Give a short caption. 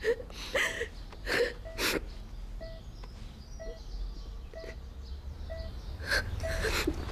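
A young woman crying.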